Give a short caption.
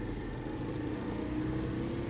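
Motorcycle engine running while the bike is ridden through traffic, its note rising and falling a few times with speed, over the steady noise of the road and nearby cars.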